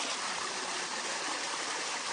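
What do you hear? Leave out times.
Rushing stream water pouring and splashing over rocks, a steady loud rush.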